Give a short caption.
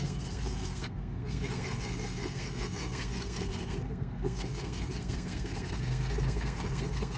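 Hand sanding of a plastic car tail light lens with a small piece of sandpaper: a steady scratchy rubbing made of quick back-and-forth strokes.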